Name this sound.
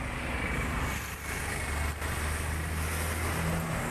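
traffic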